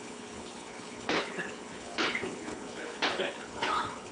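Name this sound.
knocks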